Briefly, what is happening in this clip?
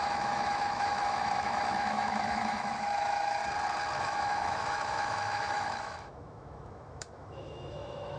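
Milling machine spindle turning a drill bit, cross-drilling through the pulley hub and shaft for a pin.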